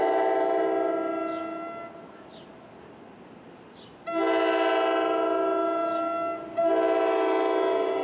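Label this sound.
train horn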